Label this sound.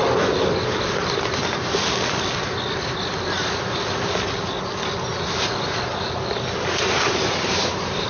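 chirping animal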